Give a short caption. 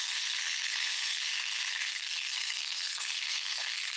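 Food frying in hot oil: a steady, loud sizzle with fine crackling.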